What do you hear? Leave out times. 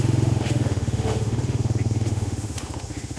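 An engine running nearby.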